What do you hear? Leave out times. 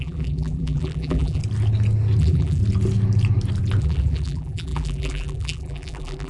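Fingers squeezing and mixing basmati rice into oily mutton curry on a steel plate, with wet squelching and many small sticky clicks.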